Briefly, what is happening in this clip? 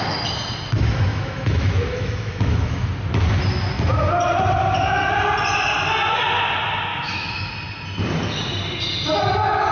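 A basketball bouncing and being dribbled on an indoor gym court in a pickup game, sharp thuds at uneven intervals.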